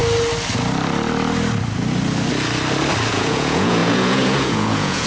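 Dirt bike engines revving, the pitch rising and falling again and again as the riders work the throttle.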